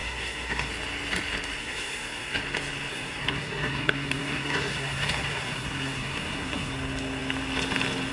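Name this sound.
rocket motor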